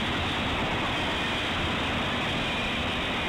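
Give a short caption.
Double-stack intermodal freight train's container well cars rolling past close by: a loud, steady noise of steel wheels running on the rails.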